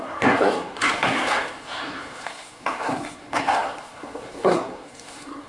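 A spatula stirring and pressing thick rice-flour and gram-flour dough around a steel pan, giving irregular scrapes and knocks about every half second to a second as the dough is cooked through.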